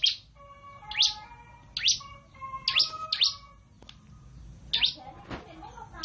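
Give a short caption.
Bar-winged prinia (ciblek) singing.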